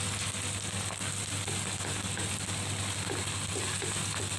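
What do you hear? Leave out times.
Sliced onion and garlic sizzling in oil in a metal wok, stirred with a wooden spatula that scrapes and taps against the pan in many short clicks.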